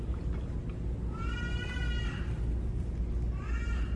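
A young child's high-pitched squeal, held for about a second and dipping at its end, then a second short rising squeal near the end, over a steady low background rumble.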